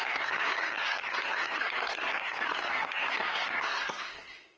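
Audience applauding, a dense patter of many hands clapping that fades out shortly before the end.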